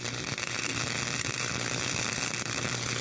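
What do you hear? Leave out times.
Flux-core wire welder arc crackling and spitting as more weld is built up inside a nut over a broken exhaust stud on an aluminum LS cylinder head.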